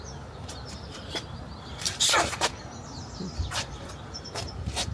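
A short, sharp rush of noise about two seconds in, as a pocket knife is drawn from a trouser pocket and thrust forward. A few small clicks and faint bird chirps sit over quiet outdoor background.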